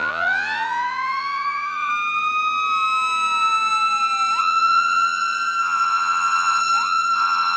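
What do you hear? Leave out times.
Fire truck sirens wailing.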